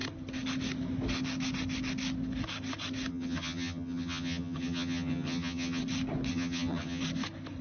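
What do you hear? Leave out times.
Hand nail file rasping across an artificial nail tip in quick, steady back-and-forth strokes, shaping the nail.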